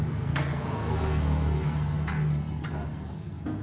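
A hand screwdriver working screws out of a panel, giving a few sharp clicks and knocks. A steady low hum runs underneath and fades near the end.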